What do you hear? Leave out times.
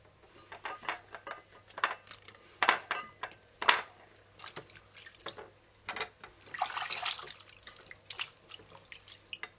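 Vegetables being rinsed by hand in a glass bowl of water: irregular splashes and drips, with sharp clinks of the vegetables against the glass bowl and a china plate.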